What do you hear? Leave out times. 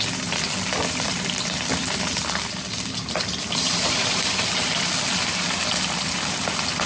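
Chopsticks clicking against a plate a few times while mixing marinated pork.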